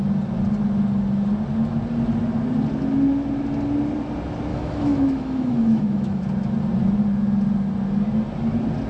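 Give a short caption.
Tractor diesel engine working under load, pulling a power harrow and seed drill through the field.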